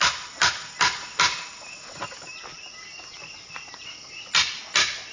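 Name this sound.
hammer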